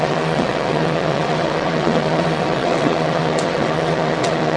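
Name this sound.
food dehydrator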